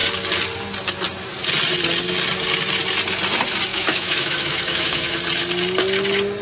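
Upright bagless vacuum cleaner running over heavily littered carpet, with debris clicking and rattling as it is sucked up into the canister. The suction noise grows louder about one and a half seconds in and drops just before the end.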